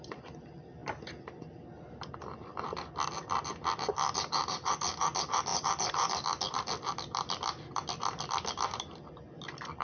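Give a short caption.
A blade sawing and scraping at the plastic packaging that holds a small die-cast toy car, in rapid strokes.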